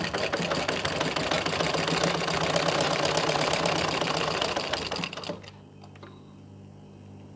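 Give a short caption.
Domestic sewing machine stitching cotton fabric in two runs.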